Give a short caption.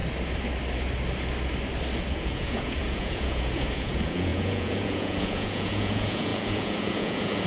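An engine running steadily with a low hum.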